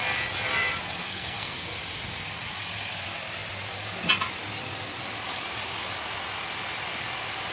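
Steady background noise, with one sharp knock about three and a half seconds in.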